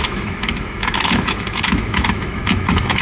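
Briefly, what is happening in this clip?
Black plastic Crazy Octahedron Plus twisty puzzle clicking and clattering in quick runs of clicks with short pauses, as its pieces are handled and turned.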